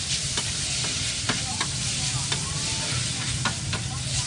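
Noodles and vegetables sizzling in a hot wok while a metal spatula scrapes and taps the pan, giving a steady hiss broken by irregular sharp clicks of metal on metal.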